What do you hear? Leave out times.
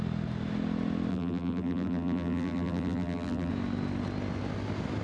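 Honda PCX scooter's single-cylinder four-stroke engine with an aftermarket muffler, heard from the bike while riding, its note rising and falling several times with the throttle. A faint high whine runs above the engine note.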